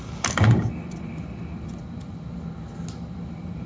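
Hands handling a drone's plastic landing-gear leg and a peeled sticker cover: a short crackling scrape about half a second in, then a few faint ticks.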